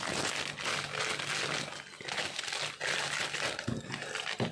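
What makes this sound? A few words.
plastic mailer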